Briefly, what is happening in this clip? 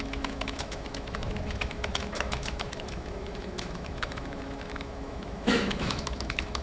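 Computer keyboard typing: quick, irregular keystrokes as text and numbers are entered, over a steady background hum.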